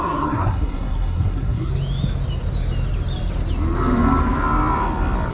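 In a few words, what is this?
cow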